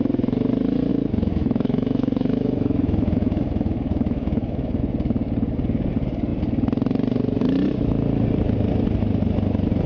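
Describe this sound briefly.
1989 Honda XR600's air-cooled single-cylinder four-stroke engine running under load while the bike is ridden on a dirt trail, its note rising and falling with the throttle.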